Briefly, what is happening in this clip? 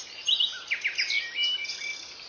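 Songbirds chirping and singing: many short high chirps and whistles.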